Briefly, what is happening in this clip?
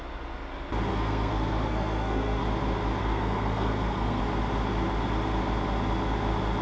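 Diesel engine of a log truck with a truck-mounted log loader running steadily, a low drone with an even pulse, as the loader is put to work unloading logs.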